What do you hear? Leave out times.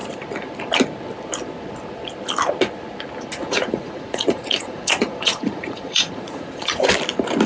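A person chewing a mouthful of Smith's Scampi Fries, a crunchy cereal snack, with faint, irregular crunches and clicks.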